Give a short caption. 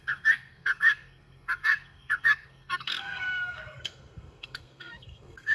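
A brood of young chicks peeping rapidly and continuously.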